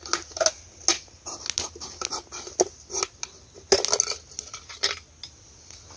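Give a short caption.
Scattered clicks and crackles from handling things beside a small twig fire.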